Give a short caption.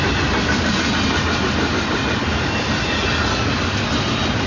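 Intermodal double-stack freight cars rolling past, their steel wheels rumbling and clattering on the rails.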